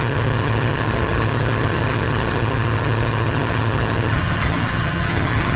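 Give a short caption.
Wood-Mizer LT70 Super Wide band sawmill running steadily as its band blade saws through a knotty pine log.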